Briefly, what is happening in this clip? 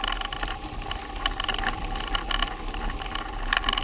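Mountain bike rolling over a rough dirt forest road: tyre noise with frequent small knocks and rattles from the bike and camera mount over bumps.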